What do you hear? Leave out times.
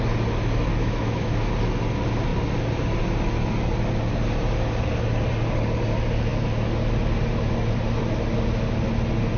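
Ship engines running, a steady deep drone with an even low hum that holds unchanged throughout.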